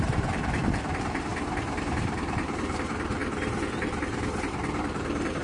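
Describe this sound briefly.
Sonalika 750 III tractor's diesel engine running steadily, with an even rhythmic chug, with a trailer loaded with sacks of potatoes hitched behind it.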